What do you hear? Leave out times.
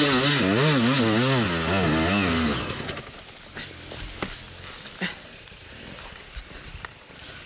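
Two-stroke enduro dirt bike engine revving hard, the revs rising and falling quickly as the throttle is worked.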